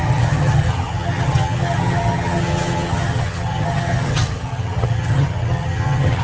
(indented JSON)
{
  "title": "Lavacquerie, France - Chain Saw",
  "date": "2015-08-21 10:27:00",
  "description": "Chain Saw near Les Esserres\nBinaural recording with Zoom H6",
  "latitude": "49.68",
  "longitude": "2.10",
  "altitude": "174",
  "timezone": "Europe/Paris"
}